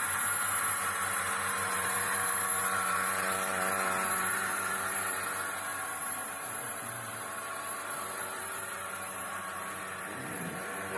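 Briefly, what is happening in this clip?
Milking machine's belt-driven vacuum pump running steadily: a continuous mechanical hum with a fine, even pulse.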